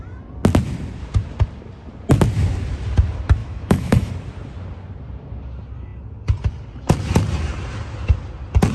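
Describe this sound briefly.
Aerial fireworks shells bursting: a series of sharp bangs, often two or three close together.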